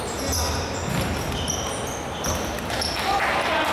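Basketball game on a hardwood court: sneakers squeaking in short high chirps, the ball bouncing with dull thuds, and players' voices calling out.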